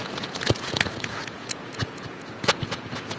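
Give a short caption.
Irregular knocks, clicks and rustling close to the microphone.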